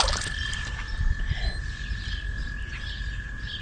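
Water splashing and dripping as a small largemouth bass is let back into the lake, then one steady high trill held for nearly four seconds that stops just before the end, with faint bird chirps above it.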